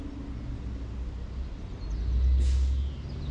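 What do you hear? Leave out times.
Small songbirds chirping and twittering on and off over a steady low outdoor rumble that swells a few times.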